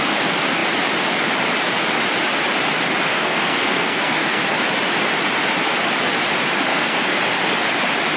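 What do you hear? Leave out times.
Waterfall's falling water rushing steadily as an even, unbroken hiss, with no let-up or change.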